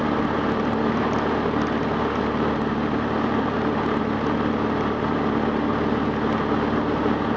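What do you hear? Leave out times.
Cessna 150's Continental O-200 four-cylinder engine and propeller droning steadily in level cruise flight.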